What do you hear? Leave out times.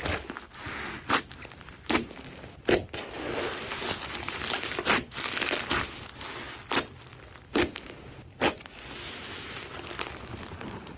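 Hands kneading, squeezing and stretching a large mass of sticky slime mixed with foam beads and sprinkles, giving wet, sticky pops and clicks at irregular intervals.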